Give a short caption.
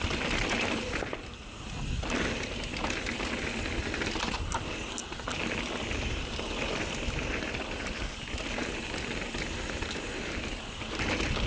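Mountain bike ridden fast down a dirt and gravel trail: a steady rush of tyres rolling and crunching over dirt, with the bike rattling and clicking over bumps and wind buffeting the camera microphone.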